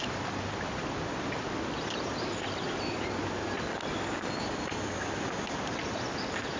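Irregular light clicking footsteps on a paved path, several per second, over a steady outdoor background hiss.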